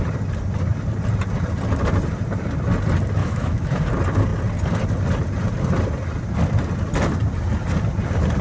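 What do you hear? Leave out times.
Road vehicle's cabin noise while driving: a steady low rumble of engine and tyres, with a light knock or rattle now and then.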